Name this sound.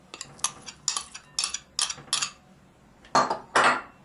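spoon and bowls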